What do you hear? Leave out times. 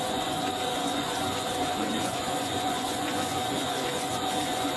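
Stand mixer running steadily as its spiral dough hook kneads brioche dough in a glass bowl, with a constant motor and gear whine. The dough is coming together and starting to pull away from the sides of the bowl.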